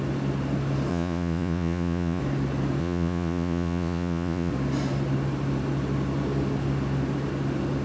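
A steady low hum over an even hiss, with no ticks or beats, holding level throughout.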